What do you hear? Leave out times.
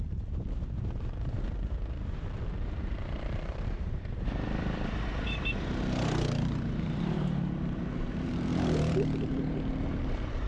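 Honda CRF 250 Rally single-cylinder motorcycle riding on a rough dirt road, engine running under heavy wind buffeting on the microphone.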